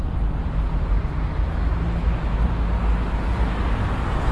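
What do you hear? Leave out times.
City street traffic: passing cars whose tyre noise swells and fades several times, over a steady low wind rumble on the microphone from riding a bicycle.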